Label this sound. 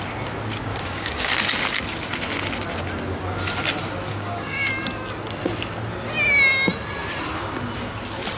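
cat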